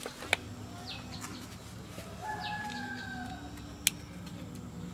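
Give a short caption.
Birds calling: a few short falling chirps early.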